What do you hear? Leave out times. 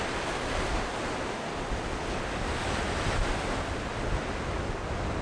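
Ocean surf breaking and washing up the beach: a steady rush that swells and eases, with low wind rumble on the microphone.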